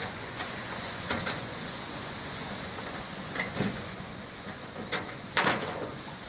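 Padlock and metal hasp on a checker-plate toolbox clicking and rattling as a key unlocks it: several sharp metallic clicks, the loudest about five seconds in, over a steady hiss.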